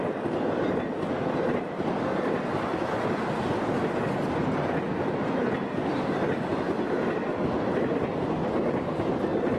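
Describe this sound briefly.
Norfolk Southern freight train of empty flatcars rolling past at speed: a steady rumble with the clickety-clack of steel wheels over the rails.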